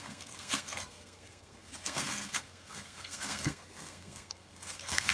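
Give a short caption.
Folded origami paper crinkling and rustling in the hands in short, scattered crackles.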